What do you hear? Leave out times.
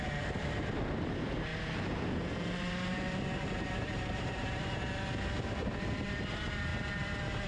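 Old IAME two-stroke kart engine on track, heard from the kart itself, its pitch dropping and climbing several times as it slows for the corners and accelerates out of them, over a steady rush of wind and road noise.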